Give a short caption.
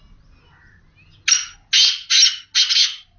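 Black francolin (kala teetar) calling.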